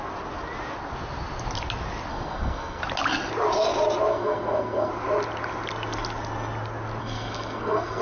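A metal ladle stirring and scooping through thick goulash in a metal kettle, with liquid sloshing and a sharp clink of the ladle against the pot about three seconds in. After it comes a run of short pitched squeaks, several a second, and again briefly near the end.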